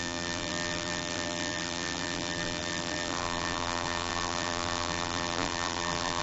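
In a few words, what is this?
hum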